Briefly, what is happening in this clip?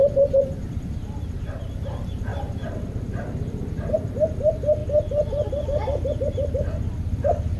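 Caged alimukon dove decoys calling.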